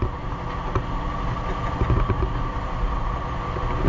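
Boat engine running steadily: a constant low hum with a thin steady whine on top and scattered light knocks.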